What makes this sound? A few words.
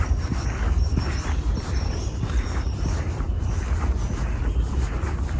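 footsteps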